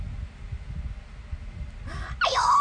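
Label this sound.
woman's voice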